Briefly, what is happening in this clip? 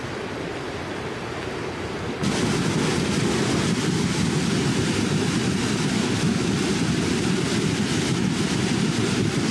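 Mountain torrent in flood.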